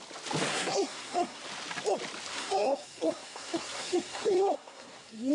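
A run of short hooting animal calls, each rising then falling in pitch, about two a second, with a longer, lower arching call near the end. Water splashes briefly about half a second in.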